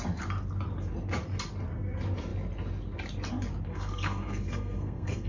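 Close-miked eating sounds: wet slurping and chewing of miswa noodle soup and bites into breaded fried chicken, made up of many small sharp clicks and crunches. A steady low hum runs underneath.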